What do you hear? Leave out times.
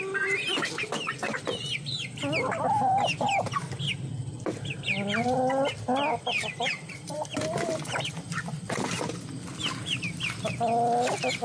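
A flock of chickens clucking and calling while they go after live crickets, many birds at once, with short high calls mixed with lower clucks.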